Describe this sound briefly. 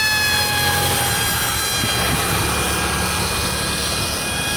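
Electric motor and propeller of a small radio-controlled delta-wing plane, whining steadily in flight.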